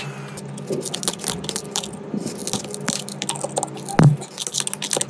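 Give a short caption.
Irregular small clicks and taps of hand tools working on an iPhone 14 Pro.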